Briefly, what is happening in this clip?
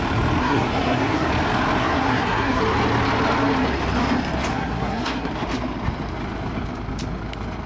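ZIL fire engine driving past on a gravel track.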